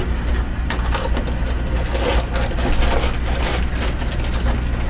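Packaging being handled as a small cardboard microphone box is opened and its contents pulled out: light rustling and crinkling, a quick run of small crackles and taps starting about a second in, over a steady low hum.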